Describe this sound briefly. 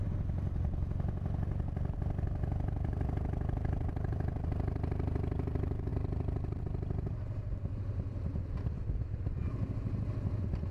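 Harley-Davidson Softail V-twin engine, its ignition timing advanced, running steadily under way as heard from a mic inside a full-face helmet. Its pitch and note shift a few times with throttle and gear changes.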